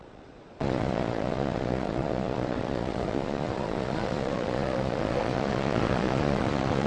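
Sea surf breaking on a sandy beach: a steady loud rush of waves that cuts in suddenly about half a second in, after a faint quiet start.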